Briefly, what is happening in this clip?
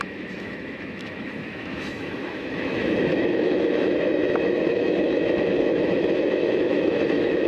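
Train hauled by an Irish Rail 071 class diesel locomotive running along the line, heard from a window: a steady rumble with scattered sharp clicks.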